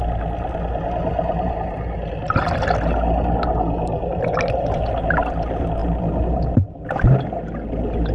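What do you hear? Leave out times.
Muffled underwater sound through a GoPro Hero 3+ waterproof housing: water rushing and gurgling over a steady low rumble, with scattered knocks and clicks.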